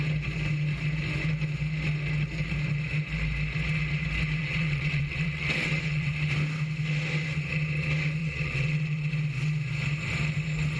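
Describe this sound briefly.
BriSCA F1 stock car's V8 engine heard from on board, running at a steady, even pitch with no revving.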